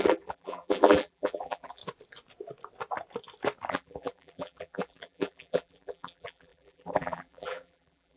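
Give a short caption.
Close-miked eating of budae-jjigae (Korean army stew with ramen noodles, ham and sausage): wet chewing and small mouth clicks, with three louder bursts of crunching and slurping as spoonfuls go in.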